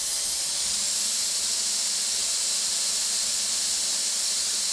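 500 W DC CNC spindle motor running free with no load, held in the hand. It speeds up over about the first second, then holds a loud, steady, high-pitched whine at full speed.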